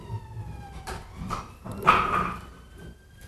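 A faint siren wail: one long tone falling slowly for about a second and a half, then a second long tone gliding slowly upward near the end. A brief rustle falls between them.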